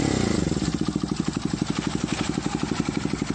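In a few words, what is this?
motorcycle engine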